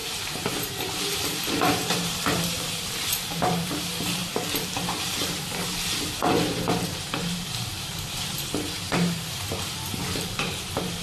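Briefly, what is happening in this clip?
Chopped potato and tomato sizzling in hot oil in a non-stick wok while a wooden spatula stirs and scrapes them, with irregular knocks of the spatula against the pan.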